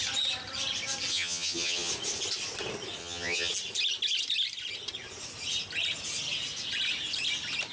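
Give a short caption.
A flock of caged budgerigars chattering and chirping without a break, a dense mix of short warbles and chirps.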